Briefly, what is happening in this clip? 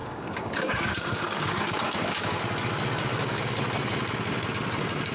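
Ariens snow blower's LCT small engine cranking over a few times, catching, and running with rapid, even firing pulses.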